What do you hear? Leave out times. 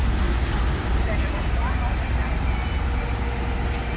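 Porsche 911's flat-six engine idling with a steady low rumble.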